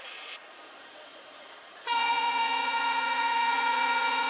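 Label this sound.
train horn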